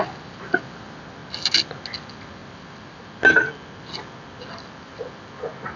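Stainless steel ball valve parts handled on a bench: small taps and rustles, a sharp metallic knock with a short ring about three seconds in, and another ringing knock near the end as the stainless ball is set into the valve body.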